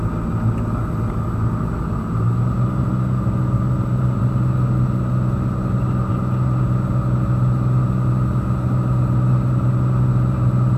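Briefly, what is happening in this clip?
Engine and propeller drone of a Piper PA-46 single-engine aircraft in flight, heard inside the cockpit: a loud, steady hum.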